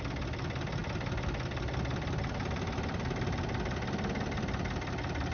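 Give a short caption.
Ford 1710 compact tractor's three-cylinder diesel engine idling steadily.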